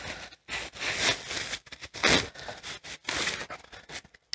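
Plastic and paper packaging rustling and crinkling in bursts as it is handled and pulled out of a cardboard box, with a sharp click at the start and a dull thump near the end.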